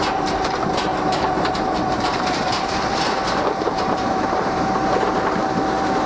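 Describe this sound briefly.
Volumetric concrete mixer truck running with a steady mechanical hum.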